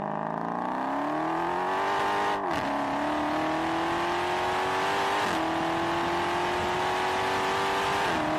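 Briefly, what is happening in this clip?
Dodge Challenger Hellcat's supercharged 6.2-litre V8 at full throttle from a standstill, heard from inside the cabin.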